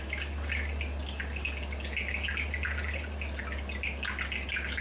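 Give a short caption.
Aquarium water bubbling and dripping.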